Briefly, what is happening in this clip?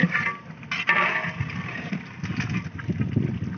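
A long metal ladle stirring and scraping a large aluminium cooking pot of curry, the thick gravy sloshing, with clanks of metal on metal. Voices talk in the background.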